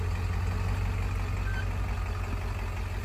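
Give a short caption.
Truck engine running at low, steady revs as the truck crawls over rocks, easing and picking up slightly now and then.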